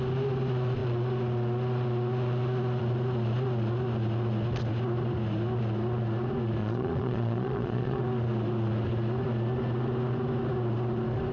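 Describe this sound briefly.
Unlimited hydroplane's Lycoming T55 turbine engine heard onboard at racing speed: a loud, steady whine over rushing wind and water.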